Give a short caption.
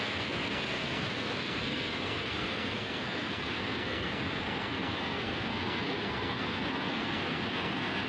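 Rough sea surf breaking and washing over dark shoreline rocks, a steady continuous rush of waves.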